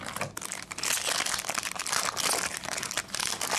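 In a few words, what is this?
foil wrapper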